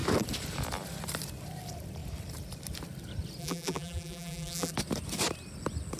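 A landed snakehead (murrel) slapping and thumping on dry grass as it is grabbed by hand and put into a mesh keep net. The sharp slaps come irregularly, the loudest about half a second in, over a low rustle of grass and netting.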